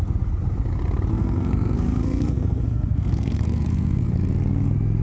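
Indian Springfield motorcycle's air-cooled V-twin engine pulling away and accelerating, its pitch rising, dropping once near the middle as it shifts up, then rising again.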